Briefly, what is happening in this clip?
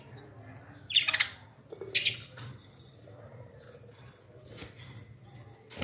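Pet budgerigars chirping.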